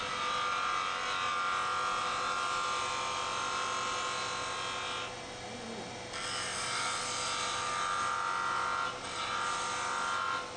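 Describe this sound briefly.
A turning gouge cutting into a wooden blank spinning on a lathe. The cut is loud and runs in long passes, broken by about six short pauses as the tool comes off the wood, over a steady hum.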